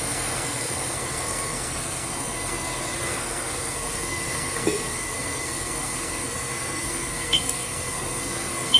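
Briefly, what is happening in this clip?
Haas VF5 vertical machining center's spindle running steadily at 1500 RPM without cutting: a steady hum with a faint even whine.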